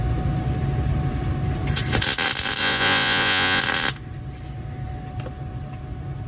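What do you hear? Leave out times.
MIG welder laying a short tack weld on a steel ring.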